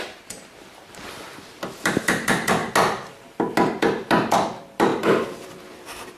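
A dozen or so sharp metal taps in two quick runs, three to four a second, as the retaining clip is knocked home over the new brake hose's fitting in its bracket.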